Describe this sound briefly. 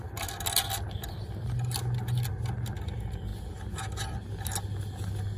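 Light scrapes and clicks of a hand working loose the high-pressure fuel line fitting on a 2.7 EcoBoost's high-pressure fuel pump, wrapped in a shop towel, over a steady low hum.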